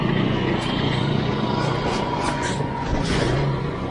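Steady riding noise from a bike on a wet road: tyre hiss on the wet asphalt and rushing air, over a low steady hum.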